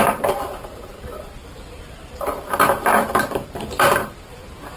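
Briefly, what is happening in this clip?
Small paint tubes, a little jar and a plastic bowl handled and set down on a wooden table: a string of separate knocks and clatters.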